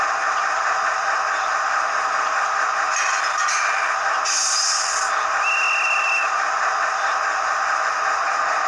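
LokSound 5 sound decoder in an HO-scale model of the SNCF CC 72074 diesel locomotive, playing a steady diesel engine running sound through its small speaker. About three seconds in there is a short clatter, then a sharp burst of hissing air about a second later, then a brief high steady tone.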